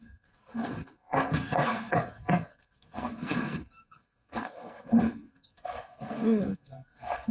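A person chewing a mandazi, with four sharp mouth smacks close together about a second in, then scattered softer chewing noises.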